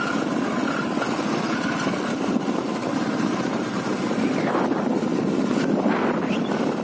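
Motorcycle on the move: a steady, unbroken running and rushing noise of the engine and the ride.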